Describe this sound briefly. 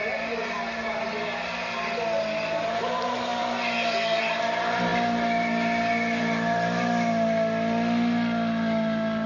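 Drift car sliding sideways with its engine held at high revs and its tyres squealing, a steady sustained note that grows louder as the car comes closer.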